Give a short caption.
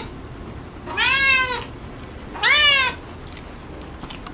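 Domestic cat meowing for cat grass held above its reach.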